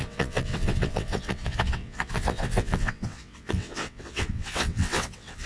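Fluffy, foamy pink slime being squeezed and kneaded by hand, giving a dense run of small crackling pops as the air bubbles in it burst. The pops thin out and get quieter about halfway through.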